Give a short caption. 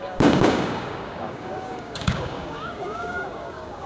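Aerial fireworks shells bursting.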